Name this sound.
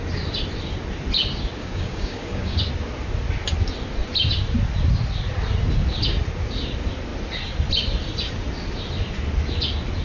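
sparrow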